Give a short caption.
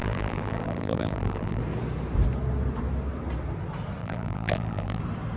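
Steady outdoor traffic rumble with a few sharp handling knocks.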